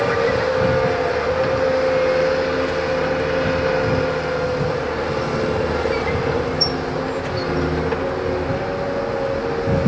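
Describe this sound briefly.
Heavy diesel construction machinery running steadily: a constant engine drone with a sustained hum over a low rumble.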